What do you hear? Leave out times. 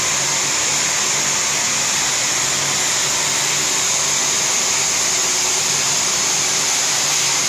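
A vial external washing machine and its conveyor line running: a steady, loud, high hiss with a faint low hum beneath it.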